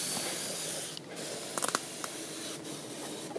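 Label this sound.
pressure sprayer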